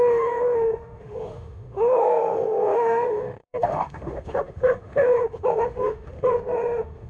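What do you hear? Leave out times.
A dog gives two long, drawn-out cries.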